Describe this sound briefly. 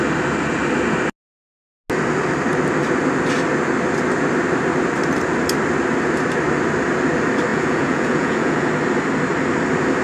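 Steady in-flight cabin noise of an airliner, heard from a window seat.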